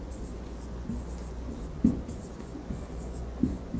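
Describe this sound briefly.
Marker pen writing on a whiteboard: short, irregular strokes and taps of the tip as the letters are drawn.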